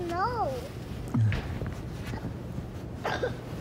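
A young child's high, wavering wordless vocal sounds, then a short cough-like sound about one and a half seconds in, and two brief noisy sounds near the end.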